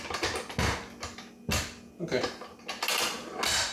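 Tilt-head stand mixer being handled: several sharp clacks and knocks as its head is lowered and locked down over the steel bowl, the loudest near the end.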